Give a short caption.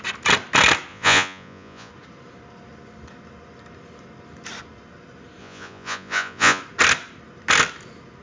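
Makita cordless driver running screws into a steel euro cup hinge in an oak cabinet door, in short bursts of the trigger, three clusters of three to five each.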